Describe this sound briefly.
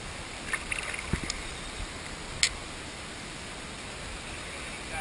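Kayak paddling on a slow river: paddle strokes and water lapping against the hull, with a few sharp knocks.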